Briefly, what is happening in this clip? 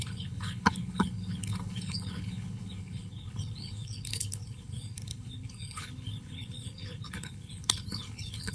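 A cat chewing fried fish close up, with sharp, irregular crunches as it bites through the crisp skin and bones. Birds chirp throughout in the background.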